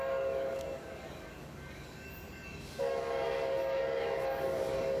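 Horn of an approaching passenger train: a blast of about a second, then a longer blast starting about three seconds in, over the low rumble of the train.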